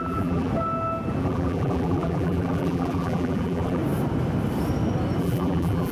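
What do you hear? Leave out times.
Philippine National Railways diesel locomotive running past on the rails, a steady heavy rumble of engine and wheels.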